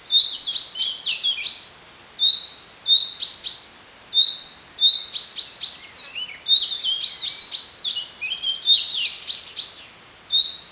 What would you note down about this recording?
cincia nel parco del roccolo (giugno 2003)